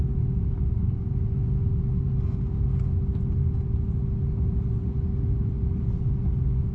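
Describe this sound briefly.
Airbus A330-300's Pratt & Whitney PW4168A turbofans heard from a cabin window seat over the wing.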